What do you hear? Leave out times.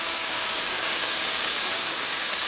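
Angle grinder with a thin cut-off disc cutting through the laminated steel core of a microwave oven transformer: a loud, steady grinding with a faint whine that wavers under load.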